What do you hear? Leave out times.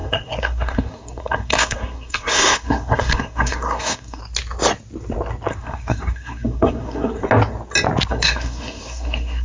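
Close-miked eating of spaghetti.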